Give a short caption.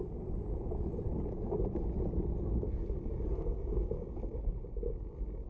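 Cyclocross bike ridden hard over bumpy grass.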